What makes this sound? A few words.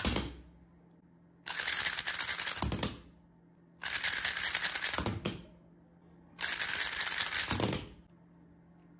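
Rubik's cube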